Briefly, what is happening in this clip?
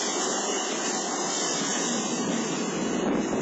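Keihan electric commuter train rolling past close by along the platform: a loud, steady rush of wheels on rail and running gear.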